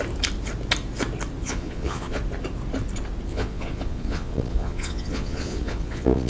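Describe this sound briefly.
Close-miked eating: a person biting and chewing puri and mutton curry, with many irregular sharp clicks and crackles of the mouth and food.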